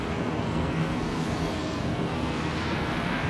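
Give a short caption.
Airbus A220-300 airliner landing and rolling out, its Pratt & Whitney PW1500G geared turbofans giving a steady low engine hum under a broad rush of jet noise.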